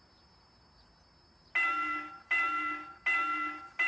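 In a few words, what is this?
crossing bell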